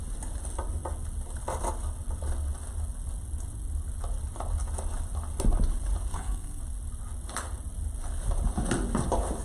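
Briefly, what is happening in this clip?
Scattered rustling and crinkling of burlap deco mesh and twist ties being handled, with a few sharp clicks, over a steady low hum.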